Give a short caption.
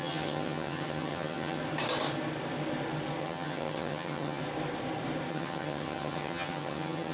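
Steady hum and rush of a commercial kitchen's wok-range gas burner and extraction fan, with a few sharp clinks of a metal ladle against the wok.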